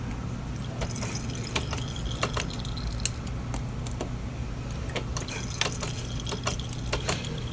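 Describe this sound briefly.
Scattered small clicks and light metallic taps from handling the motorcycle's rear brake bleeder valve and its clear bleed hose, over a steady low hum.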